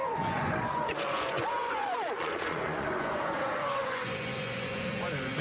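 Men whooping and yelling in celebration of a race win, their voices sweeping up and down in pitch. A steady engine drone runs underneath and comes to the fore in the second half.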